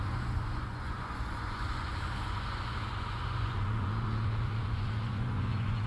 monheim, schleider weg, am schloss laar, flugzeug + pkw
flugzeugüberflug einer einmotorigen maschine am frühen abend, parallel vorbeifahrt eines pkw
soundmap nrw:
social ambiences, topographic field recordings